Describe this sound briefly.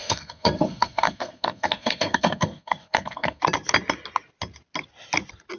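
Silicone pop-it fidget toy having its bubbles pushed through one after another by a finger.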